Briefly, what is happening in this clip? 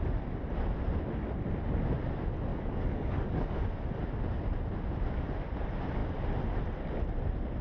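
Wind rushing and buffeting over a bike-mounted camera's microphone on a fast bicycle descent: a loud, steady, low rumbling noise.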